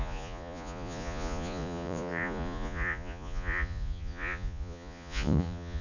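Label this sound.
duck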